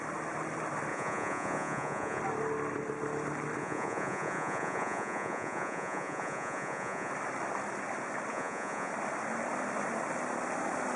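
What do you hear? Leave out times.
Harsh wind noise on a bike-mounted camera's microphone, a steady rushing hiss, mixed with water swishing as the bicycle rides through floodwater.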